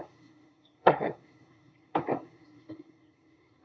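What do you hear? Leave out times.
Kitchen knife cutting through button mushrooms and knocking on a plastic cutting board.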